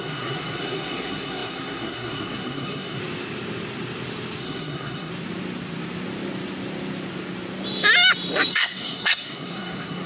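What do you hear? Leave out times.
Steady low hum.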